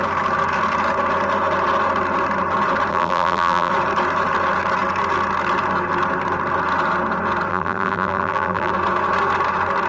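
Steady roar of the Falcon 9 rocket's first-stage engines during ascent, heard through the launch broadcast audio.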